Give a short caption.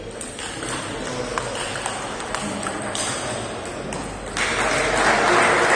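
Table tennis rally: the celluloid ball clicks off the paddles and table in quick succession.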